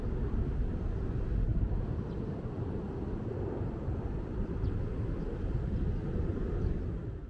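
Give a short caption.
Outdoor ambience at a ferry port.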